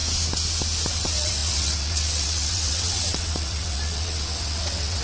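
Compressed-air paint spray gun hissing steadily as it sprays paint onto sheet-metal panels, over a steady low hum.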